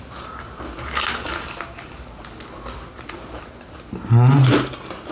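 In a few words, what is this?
eating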